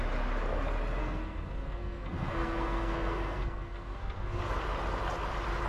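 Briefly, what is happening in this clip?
Volvo truck's diesel engine running at low revs while the lorry reverses slowly, heard inside the cab.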